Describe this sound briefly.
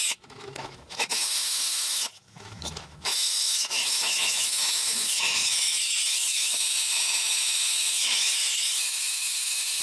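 Compressed air hissing out of the drain valve on the bottom of a Craftsman 30-gallon air compressor tank, blowing out water that has built up in the tank.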